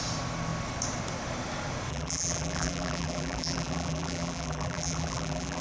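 Scattered computer clicks from mouse and keyboard use: several short, sharp clicks spread over a few seconds, the loudest a quick double click about two seconds in. A faint steady low hum runs underneath.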